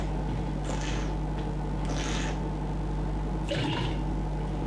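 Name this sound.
wine slurping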